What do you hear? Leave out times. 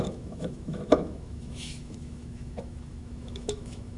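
Scattered metallic clinks and knocks of hand tools and pump parts being handled while a displacement pump is fitted to a paint-striping machine.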